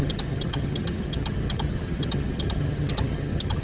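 About fifteen faint clicks, many in close pairs, as a sum is entered key by key into a calculator program on a computer.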